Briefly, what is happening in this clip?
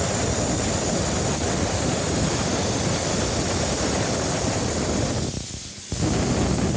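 Narrow-gauge steam locomotive 'Thomas Wicksteed' venting steam.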